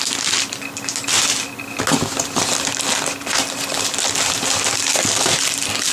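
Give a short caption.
Clear plastic bag around a cable crinkling and crackling as hands handle and unwrap it, in irregular sharp rustles throughout.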